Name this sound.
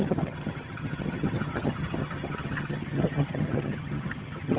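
wind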